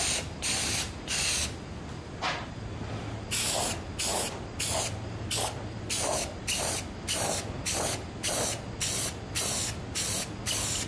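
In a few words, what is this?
spray can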